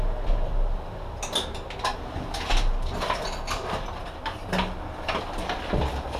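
Footsteps and the irregular clicks and knocks of an airsoft player's gear and rifle being handled as he moves, over a low rumble.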